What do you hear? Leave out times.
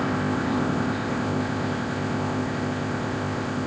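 Okuma LC-20 CNC lathe humming steadily.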